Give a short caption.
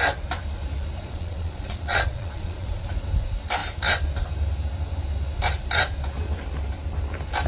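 Wood-Mizer BMS250 bandsaw blade sharpener running.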